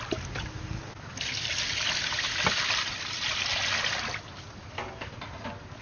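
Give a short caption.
Water in a stainless-steel basin being sloshed and splashed by hands washing raw pork stomach.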